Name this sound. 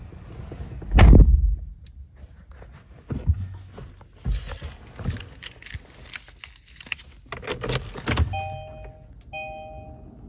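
car chime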